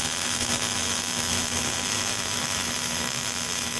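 Electric arc welding on steel: the arc hisses steadily, with a low, even hum under it.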